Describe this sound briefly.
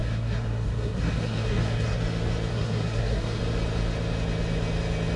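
Race car engine heard from inside the cabin, running at a steady, unchanging pitch at a constant low speed, with road and wind noise.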